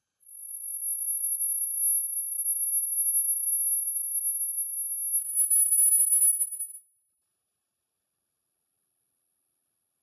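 Very high single steady tones between 10 and 13 kHz, each swelling in and fading out over a few seconds and overlapping the next: tinnitus neuromodulation tones. The highest tone fades out about one and a half seconds in while a slightly lower one holds. A third tone sounds briefly around five and a half seconds in, then after a short silence another tone fades in.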